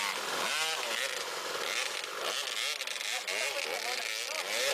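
Honda CR250 two-stroke dirt bike engine revving up and down repeatedly as it churns through a river crossing, with water splashing.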